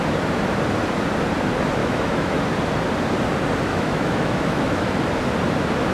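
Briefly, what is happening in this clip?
The Rhine Falls.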